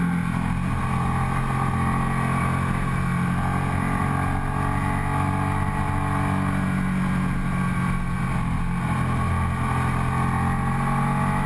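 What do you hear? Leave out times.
Ducati SportClassic Sport 1000's air-cooled L-twin engine pulling uphill, heard onboard with wind rush.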